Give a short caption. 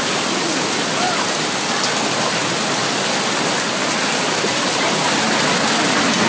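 Hard rain mixed with hail pouring down steadily, a dense hiss with fine patter of stones striking surfaces.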